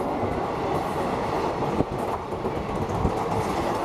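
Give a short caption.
Express train hauled by a WAP-4 electric locomotive passing close at speed, its long rake of coaches going by with wheels clattering steadily over the rail joints.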